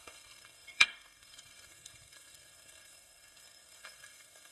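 Cutlery clicking on a plate: a sharp clink of the fork about a second in, with a light tap just before it and another near the end, over a faint steady hiss.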